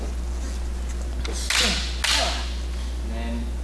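Two sharp clacks about half a second apart, from practice swords striking in a sword fight, over a faint steady low hum.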